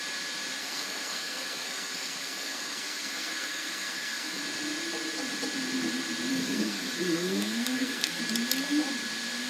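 Steady hiss with a faint high whine throughout. From about halfway, a voice hums a wavering, sliding tune, with a few faint clicks near the end.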